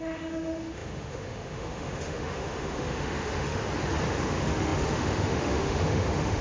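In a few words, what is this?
vehicle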